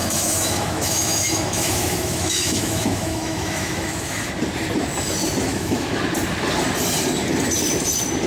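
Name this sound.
train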